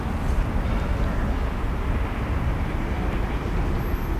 leipzig, karl-heine-platz, auf einer bank unter bäumen.
auf einer bank im park, stille, die straße von ferne.
Leipzig, Deutschland, 31 August